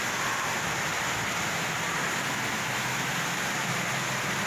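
A steady, even hiss with a faint low hum beneath it.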